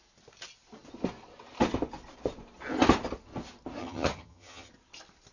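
A run of about half a dozen knocks and clatters from hard objects being handled and set down, with a short scraping rattle in the middle.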